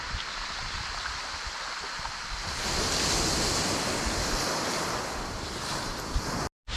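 Sea waves washing ashore, with wind on the microphone; the wash grows louder and hissier about two seconds in. The sound drops out completely for a moment near the end.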